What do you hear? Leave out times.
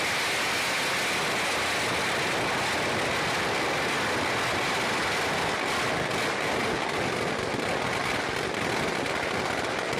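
Fireworks packed in a burning Dussehra effigy crackling and popping without a break, in a dense, loud barrage.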